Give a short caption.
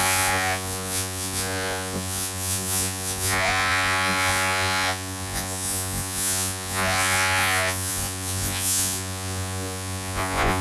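Cordless drill-driver backing out the screws that hold a dishwasher's mounting brackets to the cabinet: three short runs of the motor, each a steady whine that spins up and winds down.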